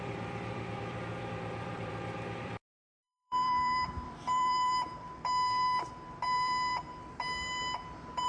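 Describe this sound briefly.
A heavy machine's engine running steadily.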